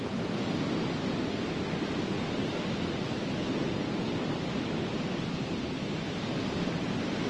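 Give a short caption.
Steady wash of ocean surf mixed with wind buffeting the microphone, an even, unbroken rush.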